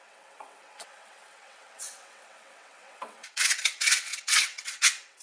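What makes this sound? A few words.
spoon and saucepan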